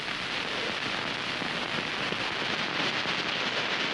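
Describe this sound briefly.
Steady hiss of heavy rain falling, with a few faint drips and ticks.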